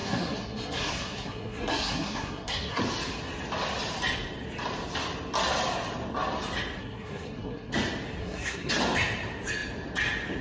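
Plastering trowels scraping in irregular strokes over a plaster ceiling, with a couple of sharp knocks.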